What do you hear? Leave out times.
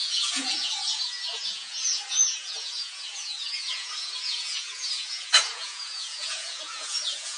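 Birds twittering in a dense, unbroken chorus of short high chirps.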